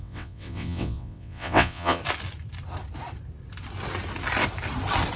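Motorcycle center stand being stepped on and the bike heaved up onto it: gritty scuffing underfoot and a few sharp knocks, two close together about one and a half seconds in and one near the end.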